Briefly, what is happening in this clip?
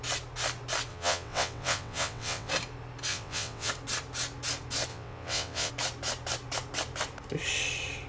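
A sashimi knife's edge is drawn again and again across a rolled-up newspaper.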